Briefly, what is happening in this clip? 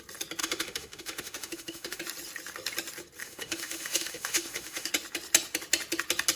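A wire balloon whisk beating egg-and-flour batter in a ceramic mixing bowl: fast, uneven clicking and scraping of the wires against the bowl, with a steady low hum underneath.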